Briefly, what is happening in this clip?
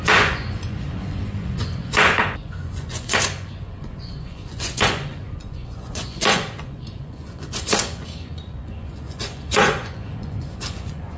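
A cleaver-style kitchen knife slicing a lotus root into rounds on a plastic cutting board.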